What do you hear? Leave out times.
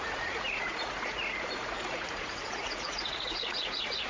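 Shallow mountain creek rushing steadily over stones, with short high chirps and trills now and then.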